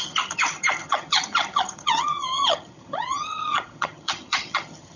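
Pet green parakeet calling: a fast run of about a dozen short, sharp squawks at roughly five a second, then two longer drawn-out calls, then a few more short squawks near the end.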